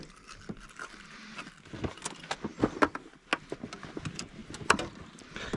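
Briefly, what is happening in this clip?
Irregular metallic clicks and rattles of long-nose pliers at work unhooking a small fish, with handling noise.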